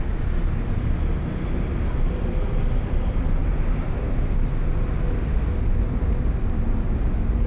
Tamsui Line, Taipei - Walking beneath the track
Walking beneath the track, from Minzu W. Rd. to Yuanshan Station, Binaural recordings, Zoom H4n+ Soundman OKM II
Taipei City, Taiwan, 20 January 2014